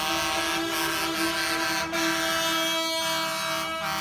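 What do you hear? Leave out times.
Lorry air horns sounding in long held blasts, often several together in chords, as convoy trucks drive past, over the low running of their diesel engines.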